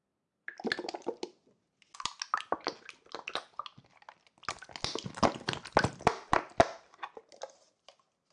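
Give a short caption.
Slime being squeezed and kneaded by hand.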